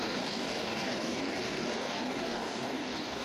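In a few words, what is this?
tractor engine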